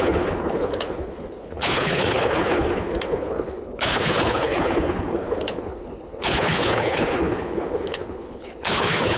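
Magnum Research BFR revolver chambered in .30-30 Winchester firing: four sharp, loud shots about two and a half seconds apart, each trailing off in a long rumbling decay, with faint clicks between them. Near the end comes a duller, deeper boom.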